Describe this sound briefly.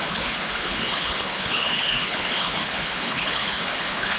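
Forest ambience.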